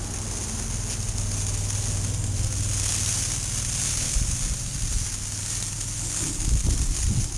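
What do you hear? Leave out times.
Wood fire burning under a steak on the grill, a steady hiss, with wind buffeting the microphone and a steady low hum underneath.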